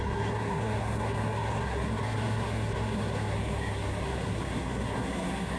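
Heavy truck engine running with a steady low rumble, with a faint whine that slides slightly down in pitch midway.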